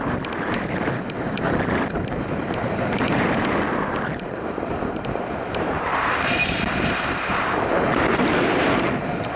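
Wind rushing over the helmet camera's microphone as a splitboard slides fast over wind-packed, rippled snow. The noise is steady with scattered sharp ticks, swells about seven and a half seconds in, and cuts out twice briefly near the end.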